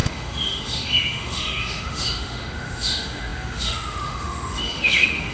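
Small birds chirping in short repeated notes over a steady low city hum. A faint long tone rises slowly and then falls through the middle.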